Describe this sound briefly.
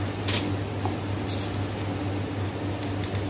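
Steady low hum of kitchen ventilation, with a few faint soft clicks from hands pressing filling into fried potatoes.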